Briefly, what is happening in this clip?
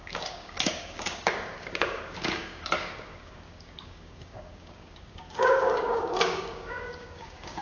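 Doberman chewing and tearing at a whole raw turkey, with many sharp clicks and cracks of teeth on meat and bone.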